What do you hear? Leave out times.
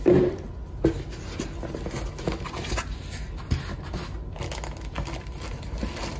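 Unpacking a rigid cardboard reel box: a few knocks as the lid comes off and is set down.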